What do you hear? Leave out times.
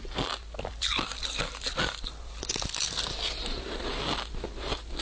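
Shaved ice being bitten and chewed: a dense, continuous run of crisp crunches, with a steady low hum underneath.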